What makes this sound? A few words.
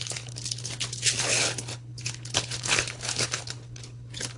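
card packs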